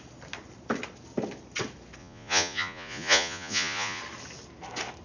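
Footsteps on a hard floor, a sharp step about every half second, with a door opening around the middle.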